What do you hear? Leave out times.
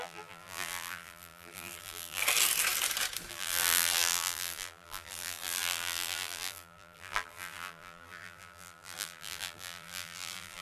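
Hands rubbing and pressing down a diamond painting canvas under its clear plastic cover film to flatten it, the film rustling and crinkling in repeated strokes.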